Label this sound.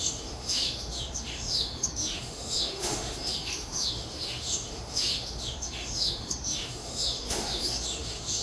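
bird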